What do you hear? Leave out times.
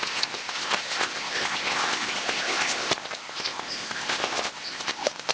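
Rain falling on tree foliage: a steady hiss with scattered sharp drips and taps.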